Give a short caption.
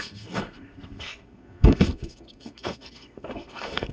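Scraping and rustling of a handheld phone rubbing and knocking against clothing.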